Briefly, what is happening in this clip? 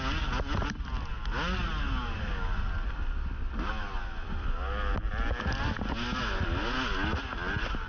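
Yamaha YZ250 single-cylinder two-stroke dirt bike engine revving up and falling back over and over while ridden on a rough trail, with sharp knocks and clatter from the bike over bumps and a heavy low rumble on the on-board microphone.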